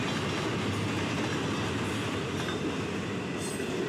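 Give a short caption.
Double-stack intermodal freight train's well cars rolling past on the Florida East Coast main line: a steady rumble of wheels on rail with a few sharp clanks.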